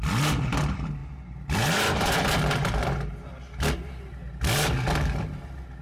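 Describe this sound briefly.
Tuned, roughly 1000 PS BMW F90 M5's twin-turbo V8, freshly cold-started, heard at the exhaust tips being free-revved in about ten sharp blips with idle between.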